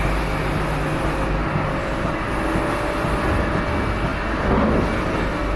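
Steady din of a CNC machining floor, with lathes and parts-loading robot arms running: a constant noisy hum with a faint steady tone over it, and a brief swell about four and a half seconds in.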